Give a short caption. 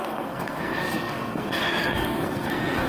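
Steady, faint outdoor background noise.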